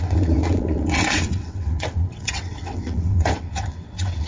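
Someone eating a slice of pizza: chewing with a crunch of crust about a second in, then soft rustles and taps as the slice is set back on the cardboard pizza box, over a steady low hum.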